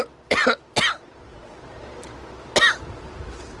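A man coughing: three short coughs in quick succession in the first second, then one more shortly before 3 seconds in.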